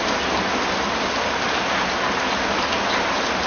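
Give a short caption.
Steady rain falling, an even hiss sprinkled with small drop ticks.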